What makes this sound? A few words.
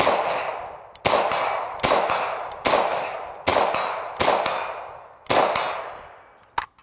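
rifle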